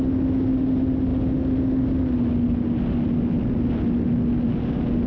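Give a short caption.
Electric motor and propeller of an FMS 1300mm PA-18 Super Cub RC plane in flight.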